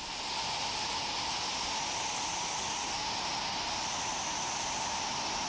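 Monsoon floodwater rushing down a rocky stream bed and waterfall: a steady, even rush of water.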